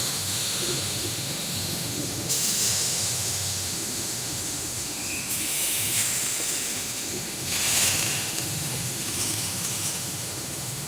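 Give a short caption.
Pig intestine grilling over charcoal, sizzling and hissing as juices and chilli sauce drip onto the hot coals. The hiss steps up and down abruptly a few times.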